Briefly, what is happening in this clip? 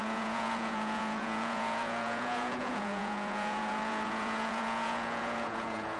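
Race car engine running hard at high revs, heard from inside the stripped, roll-caged cabin.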